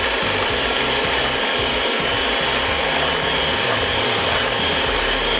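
Cuisinart electric hand mixer running at a steady speed, its beaters whipping eggs and maple syrup in a glass bowl, with a constant high motor whine.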